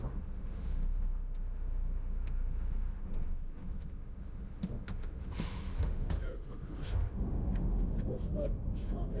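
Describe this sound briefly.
Diesel engine of an Iveco Stralis truck running steadily at low speed, heard from inside the cab while the truck is reversed into a parking spot.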